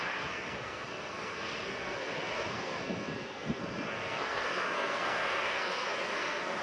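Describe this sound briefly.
Ryanair Boeing 737's twin turbofan jet engines running at taxi power as the airliner taxis and turns onto the runway.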